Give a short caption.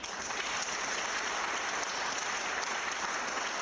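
Audience applauding: a steady round of clapping.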